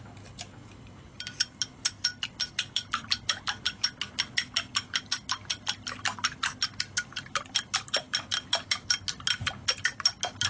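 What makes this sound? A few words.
egg beating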